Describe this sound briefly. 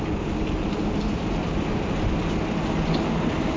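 Steady wind rumble and tyre noise from a mountain bike rolling on wet pavement.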